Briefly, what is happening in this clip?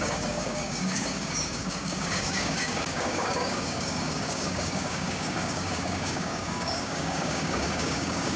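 Doosan DX200LCA crawler excavator travelling on an asphalt road: steel tracks clanking and squealing over the diesel engine.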